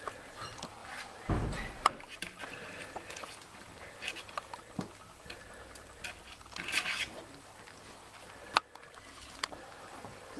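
Alaskan malamute puppies and an adult malamute moving about on soft bedding: scattered soft knocks and sharp clicks, with a low thump early on and a short cluster of higher, voice-like puppy sounds about seven seconds in.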